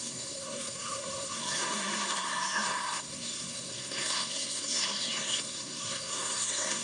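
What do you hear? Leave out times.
Bandsaw running, its blade cutting a notched, curved profile in a square blank ripped from a 2x4. The cutting noise changes several times as one cut ends and the next begins, over a steady motor hum.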